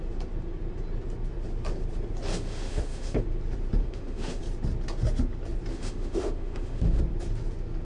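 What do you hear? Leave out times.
Corrugated cardboard case opened by hand: the flaps are folded back and the boxes inside shifted, giving scattered scrapes, rustles and knocks over a steady low hum.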